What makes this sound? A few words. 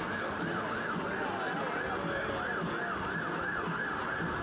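siren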